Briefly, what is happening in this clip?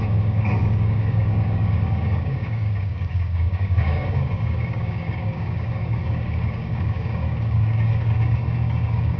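600-cubic-inch V8 of a drag-race Camaro idling steadily with the car stationary, heard from inside the cockpit, with a few brief clicks.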